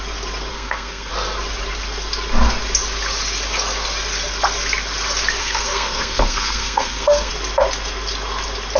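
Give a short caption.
Minced garlic sizzling in hot oil in a nonstick wok, with a wooden spoon stirring and knocking against the pan now and then.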